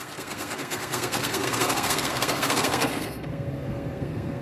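Cordless drill driving a hole saw through a steel frame rail, cutting with a fast, rhythmic chatter; the hole saw is bent and catches on one side. The chatter stops abruptly about three seconds in, and a quieter steady running sound carries on.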